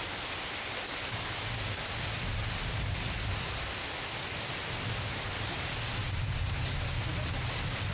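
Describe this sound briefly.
Heavy tropical rain pouring steadily.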